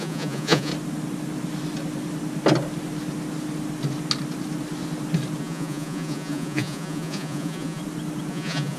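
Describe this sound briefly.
Scattered knocks and clicks of fishing gear being handled in a boat.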